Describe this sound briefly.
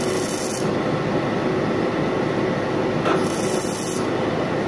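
Excimer laser running during PTK corneal surgery.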